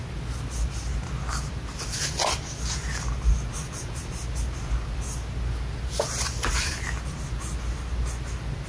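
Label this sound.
paper sheets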